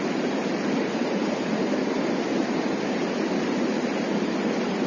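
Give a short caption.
Swift river rushing over rocks and rapids: a steady, unbroken rush of water.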